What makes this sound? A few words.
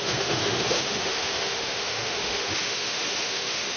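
surf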